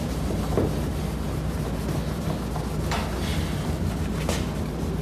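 A cloth rag rubbing metal polish by hand over a plastic headlight lens to buff out yellowed oxidation: a faint, steady scrubbing with a few short scrapes, over a low steady hum.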